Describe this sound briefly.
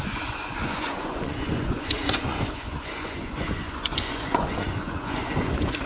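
Mountain bike rolling fast along a dirt singletrack: a steady, rough rumble of wind on the handlebar camera's microphone and tyres on dirt, with a few sharp clicks and rattles from the bike.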